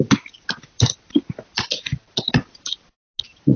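Computer keyboard typing: uneven key clicks, about four a second.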